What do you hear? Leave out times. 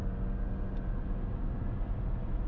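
Car engine and road rumble from inside the cabin while driving.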